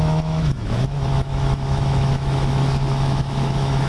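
Sportbike engine running at a steady cruising speed under a constant rush of wind on the helmet microphone. The engine note dips briefly just under a second in, then holds steady again.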